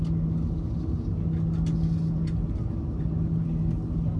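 Cabin noise of an Airbus A340-300 taxiing, heard from a window seat over the wing: its CFM56-5C4 engines at taxi power give a steady low rumble with a steady hum, and a few faint ticks come through.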